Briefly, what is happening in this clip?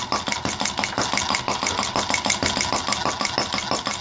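Miniature Stirlingkit Benz model engine, a single-cylinder four-stroke gasoline replica, running steadily with a quick, even metallic ticking beat from its firing and valve gear.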